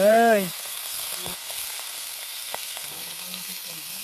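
Pangas fish steaks sizzling steadily as they fry in oil in an iron kadhai. Right at the start there is a brief, loud call, about half a second long, whose pitch rises and then falls.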